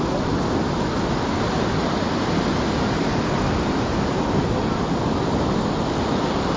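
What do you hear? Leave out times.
Ocean surf washing onto the beach in a steady rush.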